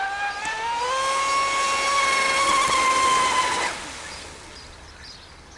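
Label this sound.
RC boat motor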